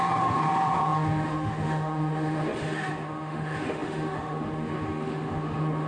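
Motorboat engine running steadily under way, a constant drone. A higher whine in it fades about a second in, and the whole gets a little quieter soon after.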